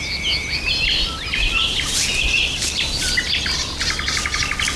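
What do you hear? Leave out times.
Several songbirds singing and chirping over one another in a busy outdoor chorus, with a steady low hum underneath.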